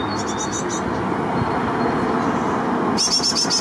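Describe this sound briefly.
Great tits calling.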